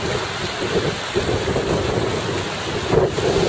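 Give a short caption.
Small sea waves washing in the shallows, with wind buffeting the microphone.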